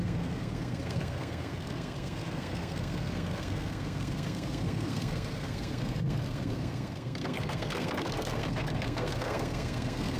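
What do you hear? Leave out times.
Heavy rain drumming on a moving vehicle's roof and windscreen, heard from inside the vehicle over its low road and engine noise.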